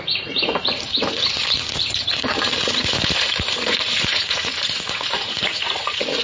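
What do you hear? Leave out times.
Data stems and potato pieces frying in hot mustard oil in a metal kadai, sizzling, with a metal spatula scraping and clattering against the wok as they are stirred.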